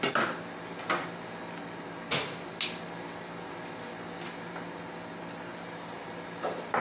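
Kitchenware being handled: about six sharp clinks and knocks of dishes or utensils, spaced irregularly, over a steady background hum.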